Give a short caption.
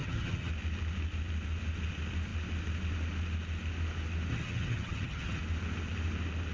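Helicopter in flight, heard close up: the loud, steady, fast beat of the rotor blades over the engine and rushing air, unchanging throughout.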